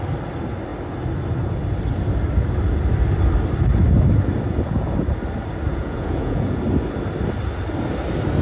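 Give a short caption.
Several diesel locomotives, led by 81 class 8125, hauling a freight train toward the listener: a low engine rumble that slowly grows louder as the train nears.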